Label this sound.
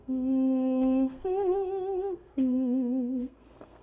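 humming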